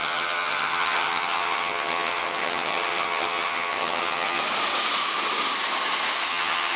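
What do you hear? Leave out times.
Meitetsu 1700 series limited express electric train running through a station at speed without stopping: a loud, steady rush of wheels on rail.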